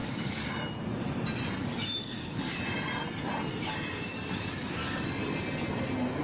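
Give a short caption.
Intermodal freight cars, double-stack container well cars and trailer flatcars, rolling past at close range: a steady rumble of steel wheels on rail, with high-pitched wheel squeal.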